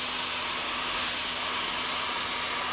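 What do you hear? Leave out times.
Plasma cutter cutting through a steel bumper.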